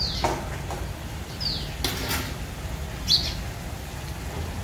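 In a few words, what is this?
cooking pan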